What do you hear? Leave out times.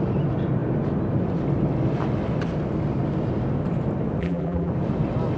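Wind buffeting the microphone and small waves lapping on a gravel shore, over a constant low rumble.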